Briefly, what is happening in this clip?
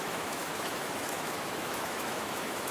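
Light rain falling steadily: an even hiss of rain with many small drop ticks scattered through it.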